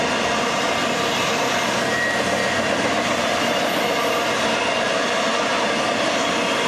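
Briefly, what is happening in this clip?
Double-stack intermodal freight cars rolling past steadily, steel wheels running and clattering on the rails.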